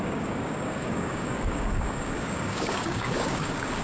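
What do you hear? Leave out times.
Shallow river water running past a kayak hull, with paddle strokes splashing in the water.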